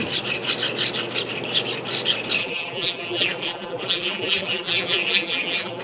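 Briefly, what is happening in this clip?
A stone rubbed in quick back-and-forth strokes over the hardened steel ring-gear mounting face of a Detroit TrueTrac differential case, a steady dry scraping. The stoning takes off any high spots on the surface.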